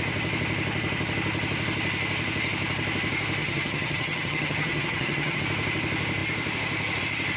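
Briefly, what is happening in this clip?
A sawmill's vertical band saw running steadily as a log is fed through it.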